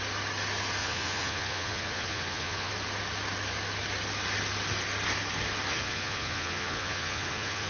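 Diced bell peppers and onion frying in olive oil in a stainless steel sauté pan: a steady sizzling hiss, with a low hum underneath.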